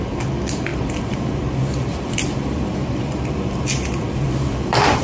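A few faint clicks of eggshell being opened over a stainless steel bowl and handled, then one sharp clack near the end.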